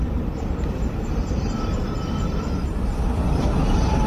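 Hong Kong Peak Tram 6th-generation funicular car running along its rails as it approaches and passes, a steady low rumble that grows gradually louder as it draws near.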